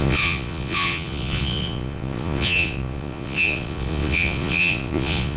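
About seven short, quick hissing bursts of air, several ending in a brief squeal, over a steady low hum.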